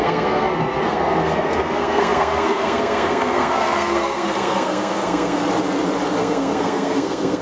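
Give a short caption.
A pack of NASCAR Cup Series stock cars running at full speed around the track, their V8 engines blending into one loud drone.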